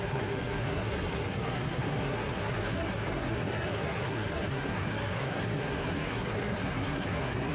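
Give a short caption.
Steady cockpit noise of an Airbus A319 taxiing with its engines at idle: an even rush with a faint steady hum, unchanging throughout.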